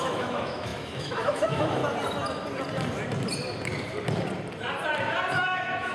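Indoor futsal play in an echoing sports hall: players shouting to each other over the thuds of the ball being kicked and bouncing on the wooden floor.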